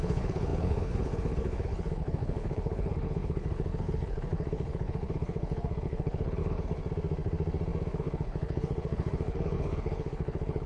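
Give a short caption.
Steady vehicle engine and road noise while travelling at an even pace.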